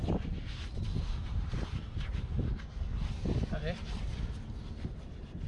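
Wind buffeting the microphone with a steady heavy rumble, over which bare hands scoop and scrape into wet beach sand while digging out a burrowing creature. A short exclamation about three and a half seconds in.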